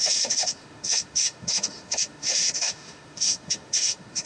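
Felt-tip marker writing on paper: a quick run of short scratchy strokes with brief pauses between them as words are written out by hand.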